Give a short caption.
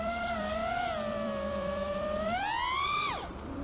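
FPV freestyle quadcopter's brushless motors and propellers whining, the pitch swooping up and down as the throttle changes through the manoeuvres.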